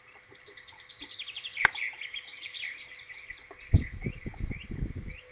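A bird's rapid run of short high notes starts about half a second in, with a sharp click partway through. Near the end comes a short run of low, dull thumps.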